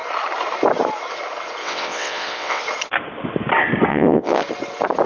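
Stunt scooter wheels rolling over concrete, then a run of sharp knocks as the scooter hits and grinds along a low metal rail.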